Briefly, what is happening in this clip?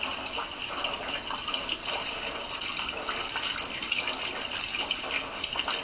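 Rainwater running off a roof and splashing into a bucket: a steady splashing hiss with many small irregular drips through it.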